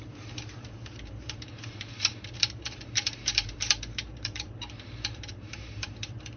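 Quick, irregular light clicks and taps of small steel parts being handled on a cylinder head's rocker shaft assembly, over a steady low hum.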